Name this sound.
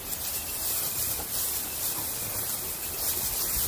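grass rustling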